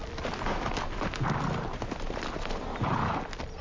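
Horses' hooves clip-clopping at an uneven pace on earth and grass, with a louder burst of noise about three seconds in.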